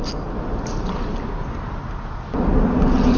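Spinning reel's light drag giving line in three short buzzing bursts as a small carp pulls, then a steady whir from about two and a half seconds in as the reel is cranked.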